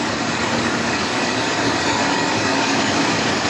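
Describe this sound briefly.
Electric multiple-unit passenger train running past on the far track.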